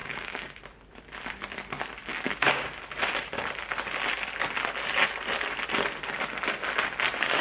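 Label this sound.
plastic packaging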